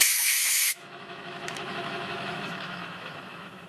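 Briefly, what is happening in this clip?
Metal lathe boring the inside of a steel part.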